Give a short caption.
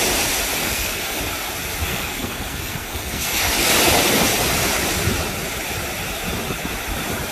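Small waves breaking and washing up a sandy beach.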